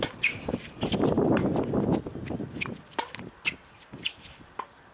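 Tennis rally on an outdoor hard court: sharp racket-on-ball hits, ball bounces and footsteps on the court, with birds chirping. A second-long rush of noise comes about a second in.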